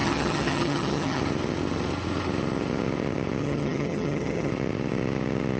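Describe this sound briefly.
Kohler gas engine of a Woodland Mills HM126 portable bandsaw mill running steadily while the band blade saws through a poplar log.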